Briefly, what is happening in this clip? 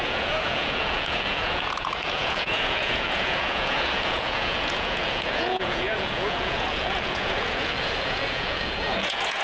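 Ballpark crowd chatter: a steady murmur of many voices from the stands.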